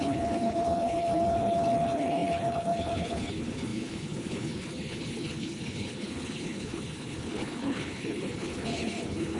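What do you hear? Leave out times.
Compressed-air paint spray hissing steadily over leaf springs on a factory paint line, with machinery running.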